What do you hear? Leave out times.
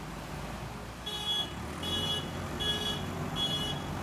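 JCB 3DX backhoe loader's diesel engine running steadily while the machine works in a shallow river.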